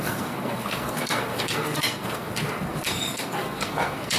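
A golden retriever's claws clicking irregularly on a wooden floor as it walks about restlessly. A faint high squeak comes about three seconds in.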